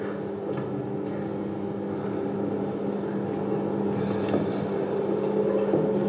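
A steady low drone from the soundtrack of undercover pig-farm footage, swelling slowly louder, played over a hall's speakers.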